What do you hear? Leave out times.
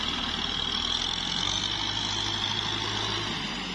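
Kubota M6040SU tractor's diesel engine running steadily while pushing mud.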